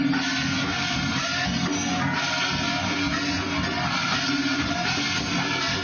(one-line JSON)
{"title": "Xianse Temple, Sanchong District - Traditional temple festivals", "date": "2008-06-14 15:40:00", "description": "Traditional temple festivals, Sony ECM-MS907, Sony Hi-MD MZ-RH1", "latitude": "25.05", "longitude": "121.48", "altitude": "6", "timezone": "Asia/Taipei"}